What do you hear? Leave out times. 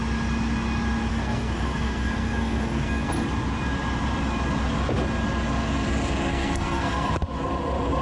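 Skid steer engine running steadily under load, driving the hydraulics of a Mud Demon concrete line pump, with a steady whine over the engine noise.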